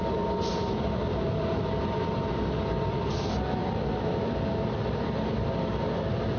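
Metal-melting furnace running at full fire, a loud, steady rumbling rush with a faint steady whine through it. Two brief hisses come about half a second in and about three seconds in.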